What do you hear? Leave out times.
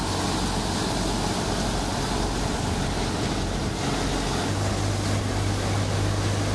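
Kubota MU5501 tractor's four-cylinder diesel engine running steadily under load, driving an MM Punni multi-crop thresher as it threshes. It makes a loud, continuous drone with a deep hum. The drone shifts abruptly in tone a few times.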